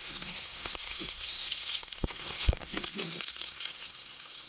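Sliced onions sizzling in hot oil in a non-stick wok, a steady frying hiss. A couple of sharp knocks sound about two and a half seconds in.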